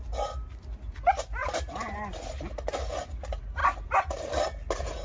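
German Shepherd puppy giving several short barks and yips.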